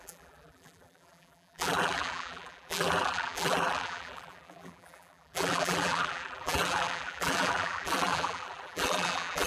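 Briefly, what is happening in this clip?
Pistol shots fired during a competition stage.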